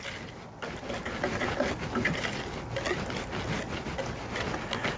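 Wire whisk stirring a dry mix of flour and cornmeal in a mixing bowl: a fast, uneven run of scraping ticks as the wires strike and drag along the bowl, getting louder about half a second in.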